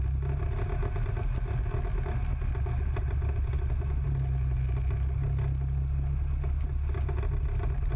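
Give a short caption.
Off-road vehicle engine running steadily under way on a dirt trail, under a loud, continuous low rumble.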